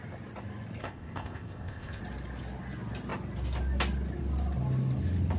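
Scattered light clicks and taps of metal parts and tools being handled on a workbench, with one sharper tap about three and a half seconds in. A low rumble comes up in the last couple of seconds.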